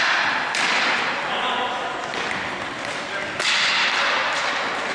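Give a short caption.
Ball hockey play.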